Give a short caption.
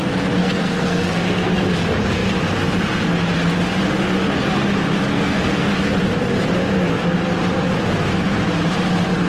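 Sprint car's 410 V8 heard from the onboard camera, running hard at race speed with wind and dirt noise.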